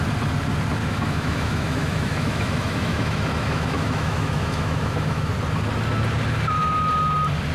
Berlin, Gardens of the World, path toward Italian Garden - construction of English garden
the English garden is under construction. a bulldozer whirr behind the fence. it's working hard, pushing dirt, leveling ground. the sounds of the construction site were to be hear all around the gardens area.